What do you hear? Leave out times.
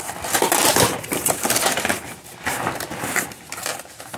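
Cardboard box and its inner cardboard packaging being pulled open and handled.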